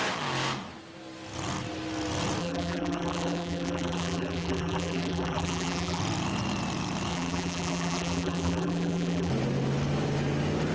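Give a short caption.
Supercharged engine of a super modified two-wheel-drive pulling truck at full throttle through a pull.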